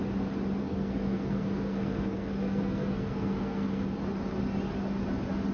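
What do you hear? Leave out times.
Steady cabin drone of a Boeing 737 taxiing on the ground, its jet engines and air system running at an even level with a constant low hum throughout.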